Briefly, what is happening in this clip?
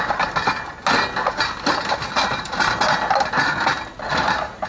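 Irregular mechanical clicking, creaking and scraping of something being worked by hand, starting with a single click.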